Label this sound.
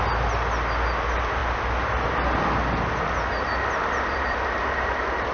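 train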